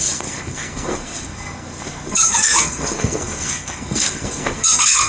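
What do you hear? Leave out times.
Young Bugg puppy (Boston terrier–pug cross) scrambling around on a rug during zoomies.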